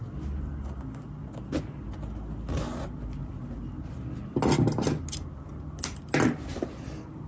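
Small scissors snipping wool yarn at a hand-sewn rug edge: a quick cluster of sharp snips in the second half and two more single snips shortly after, with faint rustling of yarn before them.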